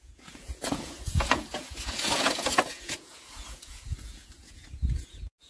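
Green bamboo poles knocking and scraping together in a pile, starting about half a second in and lasting a couple of seconds, then a few soft low thuds.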